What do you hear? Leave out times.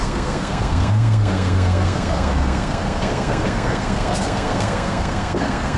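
Town-centre road traffic: cars driving past a junction.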